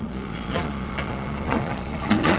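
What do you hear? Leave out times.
Tracked excavator's diesel engine running steadily while its bucket crushes and rips apart a bulldozer's steel body.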